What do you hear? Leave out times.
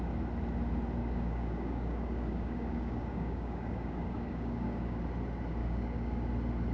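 Steady low hum and hiss of room background noise with a faint steady high whine; no distinct handling clicks stand out.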